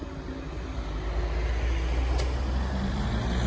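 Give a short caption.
Cars and a lorry drive off across a railway level crossing.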